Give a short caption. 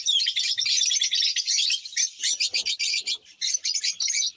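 A flock of lovebirds chattering: a dense, unbroken stream of short, shrill chirps from many birds at once.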